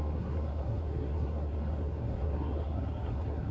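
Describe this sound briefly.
Cessna 172's piston engine and propeller running, heard from inside the cockpit as a steady, even drone.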